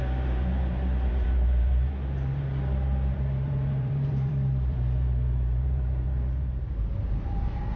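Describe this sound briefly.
Yanmar C30R-1 tracked mini dumper's diesel engine running as the machine pulls away.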